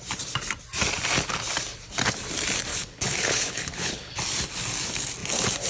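Hands rummaging in a padded nylon camera backpack: irregular fabric rustling and scraping with scattered knocks, the sharpest about five and a half seconds in.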